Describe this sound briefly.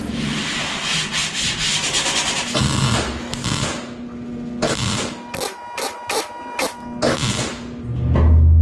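Sheet-metal repair on a Model A Ford body: MIG welding crackle and a quick run of hammer blows ringing on the steel panel.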